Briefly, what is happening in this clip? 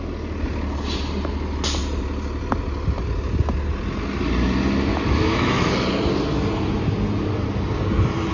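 Fairfax Connector transit bus pulling away from the stop and driving past, its engine a steady low drone.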